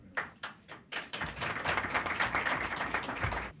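Applause from a small roomful of people: a few scattered claps, then dense clapping for about two and a half seconds that stops abruptly.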